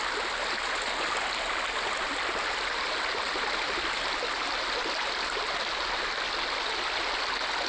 種瓜坑溪, 成功里, Nantou County - Upstream
In a small stream, Upstream
28 April 2016, 10:39